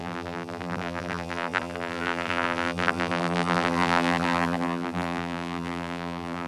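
A car passing close by on a snow-covered road: tyre noise and engine hum grow louder, peak about three and a half seconds in, then fade away.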